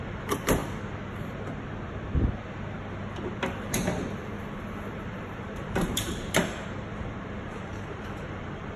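Steady hum with about six sharp clicks and knocks at uneven intervals: a quick pair under a second in, single ones at about two and a half and four seconds, and another pair around six seconds, at a Rational CombiMaster combi oven that has just been switched off and on again.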